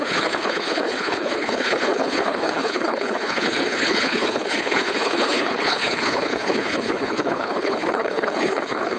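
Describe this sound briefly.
Steady rush of wind noise and engine drone from a moving vehicle on the road.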